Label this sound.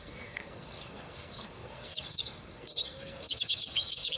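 bird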